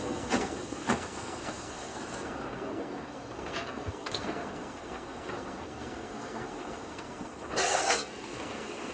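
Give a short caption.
LNER B12 steam locomotive 8572 working toward and past.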